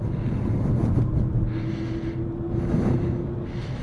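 Inside the cabin of a Dodge Challenger R/T (5.7 L HEMI V8) under way: steady low engine and road rumble. A thin steady hum sounds over it from about a second in until shortly before the end.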